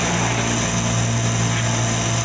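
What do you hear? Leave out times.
Steady low background hum over a faint noise bed, with no distinct work sounds standing out.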